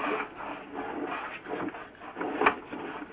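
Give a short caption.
Sewer inspection camera's push cable being fed off its reel and down the pipe.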